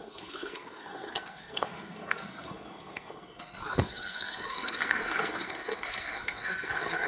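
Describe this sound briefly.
Electric 1/10-scale RC trucks driving over a gravel trail: tyres crunching and scattering stones.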